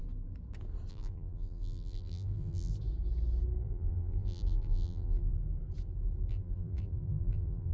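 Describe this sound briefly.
Steady low rumble of a car's engine and tyres heard from inside the cabin as it drives slowly.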